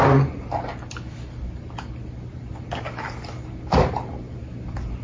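A short drawn-out voiced 'so' at the start, then cardboard ammunition boxes being handled on a tabletop: faint small clicks and one sharper knock about four seconds in, as of a box set down.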